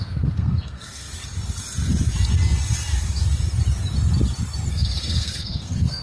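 Metal-on-metal handling of a telescopic antenna whip being fitted and screwed into the Slidewinder's spike-mounted base coil, with uneven rattling and scraping and a quick run of rapid ticks near the end.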